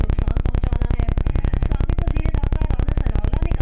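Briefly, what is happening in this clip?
Loud, steady low buzzing noise with a very fast, even pulse, holding at one level throughout, with faint muffled sound beneath it.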